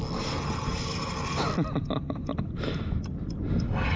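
Spinning reel being cranked against a hooked fish: a hiss for the first second and a half, a knock, then a quick run of clicks about two seconds in.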